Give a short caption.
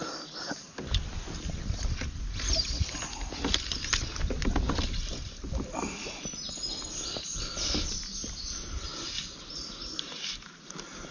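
Outdoor ambience of birds chirping in short repeated high calls, with a low rumble of wind on the microphone in stretches and occasional small knocks and rustles from handling the fly rod and line in the kayak.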